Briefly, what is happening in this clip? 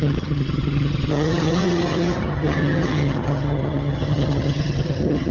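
Motocross dirt bike engine revving up and down repeatedly as it is ridden hard around a track.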